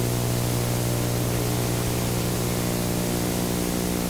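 Steady low electrical hum with a faint hiss beneath it, the recording's background noise; no other sound is heard.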